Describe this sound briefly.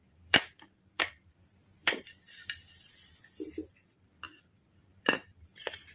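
Hard plastic toy teeth tapped and clicked against each other.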